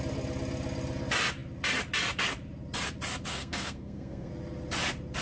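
Compressed-air blow gun fired in a series of short, loud hissing blasts, starting about a second in, blowing packed soil dust out of a tractor's clogged air filter element: the clog the owner blames for the engine only sputtering and not starting. A motor runs steadily underneath.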